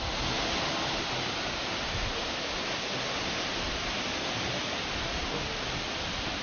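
Waterfall pouring down a rock face into a pool: a steady rush of falling water that comes in sharply at the start and holds level.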